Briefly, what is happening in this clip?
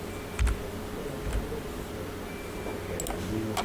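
Computer keyboard keys and mouse buttons clicked in sparse, irregular presses, about a dozen in all.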